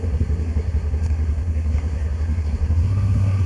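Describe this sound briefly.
Motorcycle engine running at low speed as the bike rolls over cobblestones.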